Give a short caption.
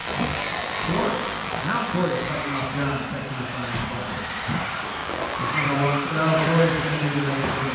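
Electric 4WD RC buggies racing on a carpet track, their motors giving a thin high whine that rises and falls, under a voice talking.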